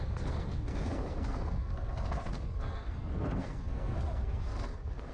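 Downhill mountain bike ridden fast down a dirt trail, heard from a camera on the rider: wind rushing over the microphone, tyres on loose dirt, and the bike rattling and clattering over bumps.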